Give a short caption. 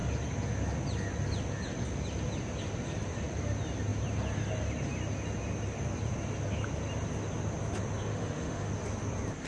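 Outdoor ambience of birds calling and chirping.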